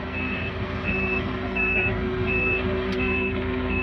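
Grove GMK5130 mobile crane's engine and hydraulics running steadily as the telescopic boom is extended, with a high-pitched warning beeper sounding steadily at about one and a half beeps a second.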